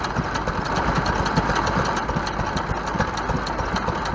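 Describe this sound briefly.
Vintage stationary flywheel engines running steadily, one after another as the scene cuts.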